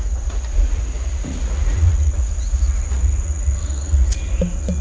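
Insects trilling outside in a steady, high-pitched, unbroken drone, over a low rumble.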